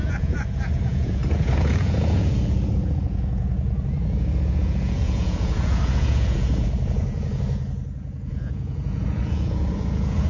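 Police touring motorcycle's engine running at low speed as the bike circles close by, a steady low-pitched engine note that dips briefly about eight seconds in.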